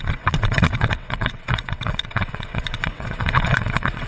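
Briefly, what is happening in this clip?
Rumbling wind buffeting with irregular knocks and rattles, from a camera carried quickly along a rough gravel dirt track.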